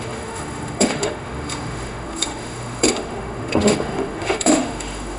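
Sharp metallic clinks and knocks, about seven at uneven intervals, as a ball joint separator clamped on the upper ball joint is worked by hand in the wheel well.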